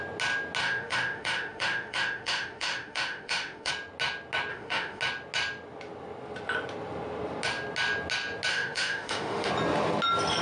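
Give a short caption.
Blacksmith's hand hammer striking hot iron on a steel anvil, forging an axe.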